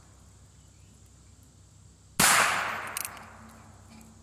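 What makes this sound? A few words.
revolver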